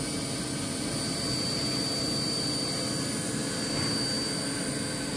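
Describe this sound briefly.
4-axis CNC milling machine cutting a pattern into a metal roller with a small end mill under flood coolant: a steady high-pitched spindle whine over the machine's even running hum.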